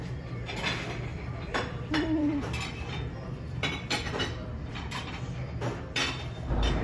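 Clatter and clinks of dishes and utensils in a pizzeria kitchen, several sharp knocks over a steady low hum. About six and a half seconds in it gives way to a louder low rumble.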